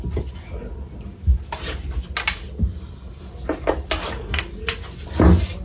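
Scattered scratchy strokes and rustles of a ruler and tape measure being slid and handled over fabric on a cutting table while the cloth is marked, with a single louder thump about five seconds in as the long ruler is set down.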